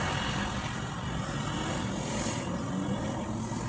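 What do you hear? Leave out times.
Steady low vehicle rumble.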